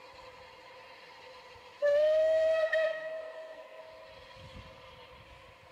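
Steam locomotive whistle blown once, about one and a half seconds in: a loud single-pitched shriek that rises slightly as it opens, catches briefly partway through, and dies away over about two seconds. A steady drone continues underneath.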